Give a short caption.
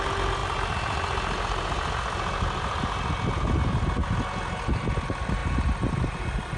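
International 1066 tractor's turbocharged six-cylinder diesel running, heard close to the engine.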